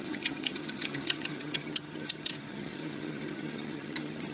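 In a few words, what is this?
socket wrench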